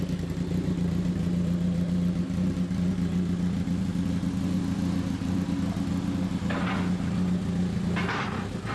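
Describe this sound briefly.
Kawasaki Zephyr 1100's air-cooled, double-overhead-cam inline-four idling steadily through a MID-KNIGHT aftermarket exhaust.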